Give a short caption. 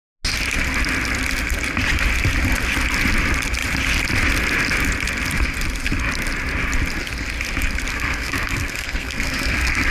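Snowboard sliding and carving through snow: a steady rushing hiss with many small clicks and knocks.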